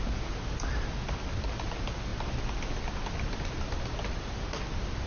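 Typing on a computer keyboard: scattered, irregular keystrokes, with louder key presses about half a second in and again near the end.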